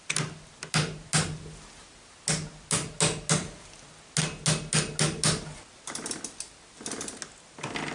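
Moped roller drive chain and pliers clicking and clacking as the chain is handled at the rear sprocket: sharp metallic clicks in clusters of three or four, then looser rattling in the second half.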